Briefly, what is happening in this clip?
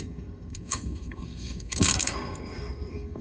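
Fingers pressing a Command Velcro picture-hanging strip onto a matching strip on a tile backsplash: a few soft clicks and rustles.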